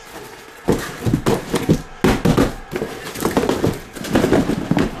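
Sealed hobby boxes being pulled out of a cardboard shipping case: a run of knocks, scrapes and cardboard thumps that starts about a second in, the loudest a little past two seconds in.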